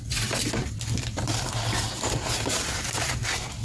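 Scattered light clicks, taps and rustles of crafting supplies being handled: a thin metal cutting die, its clear plastic packaging and a sheet of cardstock.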